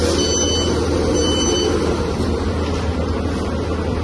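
1/14 scale 6x6 RC dump truck reversing, sounding two short high beeps about a second apart over a steady low drone of its drive; the beeps stop about two seconds in.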